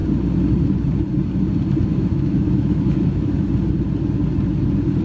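Passenger plane's engines and airflow during takeoff, heard from inside the cabin as a loud, steady low rumble.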